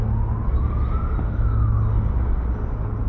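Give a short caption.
Emergency-vehicle siren wailing.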